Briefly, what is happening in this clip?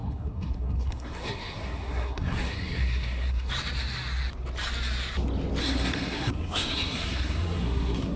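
Wind buffeting the camera microphone, a fluttering low rumble.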